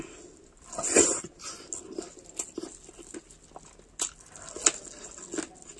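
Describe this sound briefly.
Close-up eating sounds: wet chewing and lip smacks, with squelches of fingers working rice and curry on a steel plate, and a few louder smacks along the way.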